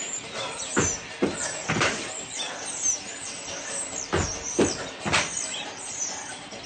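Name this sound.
footsteps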